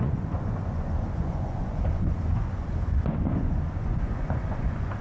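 Aerial firework shells bursting with sharp bangs: one at the start, another about three seconds in, and the loudest near the end, with smaller pops between.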